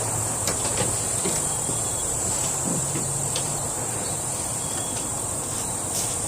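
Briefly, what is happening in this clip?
Steady high-pitched trilling of an insect chorus.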